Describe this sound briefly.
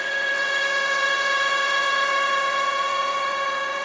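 3D-printed miniature Federal Signal Thunderbolt civil defense siren running its 5-port single-tone chopper.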